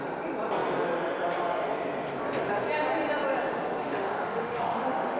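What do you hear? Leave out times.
Indistinct chatter of several people talking at once, a steady murmur of overlapping voices in a large room.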